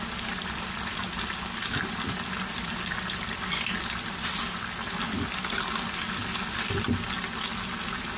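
Menudo stew in tomato sauce simmering in a frying pan on a gas stove: steady low bubbling, with a few small pops.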